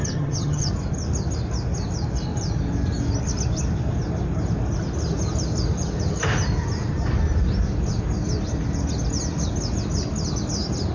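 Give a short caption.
Outdoor evening ambience: a dense, fast high chirping with scattered distant bird calls over a steady low rumble.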